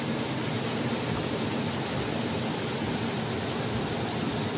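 Waterfall in full monsoon flow, swollen with rainwater and falling with great force: a loud, steady rush of water.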